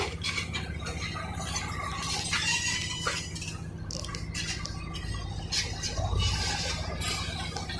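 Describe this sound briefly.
Caterpillar crawler bulldozer's diesel engine running with a steady low drone, under frequent metallic clanks and clinks from its steel tracks and the concrete rubble it is crushing.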